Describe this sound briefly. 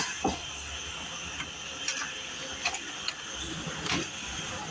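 Car door trim panel being pressed onto the door: its plastic retaining clips and panel give a dozen or so sharp clicks and knocks at irregular intervals.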